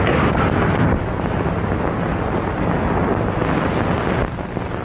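Hiss and crackle of an old 1930s film soundtrack, with scattered faint clicks, a few more distinct ones in the first second.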